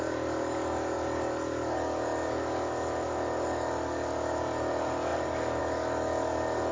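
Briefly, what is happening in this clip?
Toyota Innova engine running steadily with the hood open during an engine carbon-cleaning treatment.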